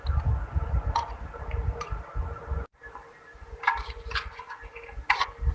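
Scattered light clicks and taps from hands and tweezers handling a printed circuit board with an aluminium heat sink and power transistors fitted, with a low handling rumble in the first half.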